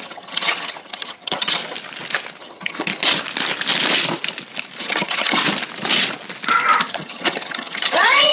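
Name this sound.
wrapping paper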